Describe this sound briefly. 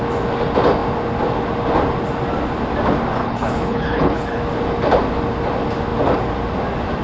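Inside a JR Central 313 series electric train's motor car, running at a steady speed.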